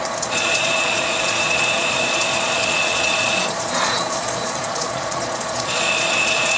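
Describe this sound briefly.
CNC lathe cutting an internal thread in a stainless steel part under flowing coolant. The machine runs steadily with a splashing hiss.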